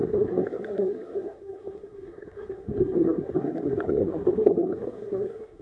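Scuba divers' exhaled bubbles from their regulators, a low underwater bubbling that comes in breaths: loud at first, dipping for about a second a third of the way in, loud again, then fading near the end.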